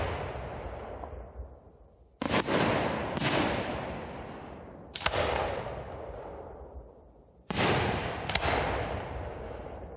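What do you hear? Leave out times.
Aerial fireworks shells bursting overhead: six loud booms, two of them in quick pairs, each trailing off in a long rolling echo.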